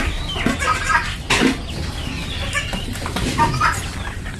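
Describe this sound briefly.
Chickens clucking in short scattered calls.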